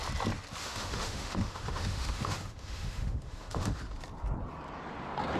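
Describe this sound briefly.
Plastic rubbish bags crinkling and rustling as gloved hands rummage through them inside a plastic wheelie bin, with scattered knocks of items against the bin.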